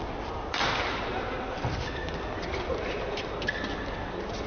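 Badminton rally: a sharp racket hit on the shuttlecock about a second in, the loudest sound, and another hit near the end, with lighter taps and short squeaks of court shoes between.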